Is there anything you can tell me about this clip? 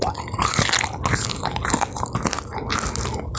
Sound effects > Other
Gross horror eating sounds
The second sampling of me chewing up chicken bone, chicken cartilage, and chicken meat. Got the resources from the Foodlion deli. The first sampling was a total fluke, so I uploaded this one instead. You can use it for, like, a big monster eating something. That's what I'm using it for. Enjoy. ... Definitely rinsing out my mouth after this. Recorded with a standard cellphone microphone. A Samsung Galaxy A02S in particular.
Blood, Gore, Gross, Horror